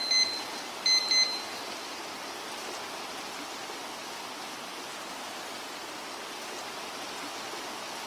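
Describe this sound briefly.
Clear mountain river rushing over a rocky bed: a steady wash of flowing water.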